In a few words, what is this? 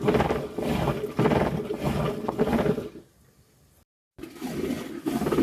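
milk churn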